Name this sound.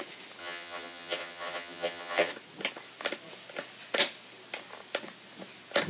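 screwdriver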